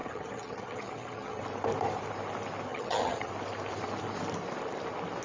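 Thin curry gravy of lentil cakes and potatoes simmering and bubbling in a nonstick pan. Three sharp knocks of a spatula against the pan, two close together about two seconds in and one more a second later.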